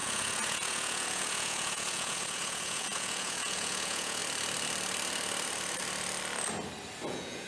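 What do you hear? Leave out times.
Heavy engine of a mobile crane running steadily with a low hum as it holds a suspended concrete ring.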